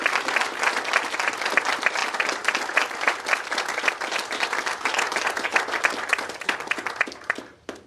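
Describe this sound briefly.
Audience applauding.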